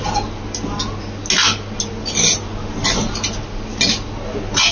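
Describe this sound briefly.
Metal spoon stirring flattened rice in a steel kadhai, clinking and scraping against the pan at irregular intervals.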